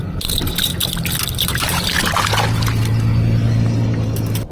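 Water splashing and trickling at the side of a jon boat as a crappie on a stringer is lowered into the lake. A steady low hum grows louder about halfway through and cuts off suddenly near the end.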